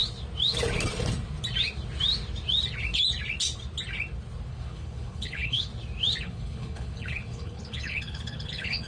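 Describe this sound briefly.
Budgerigar chirping and chattering in many short, quick chirps.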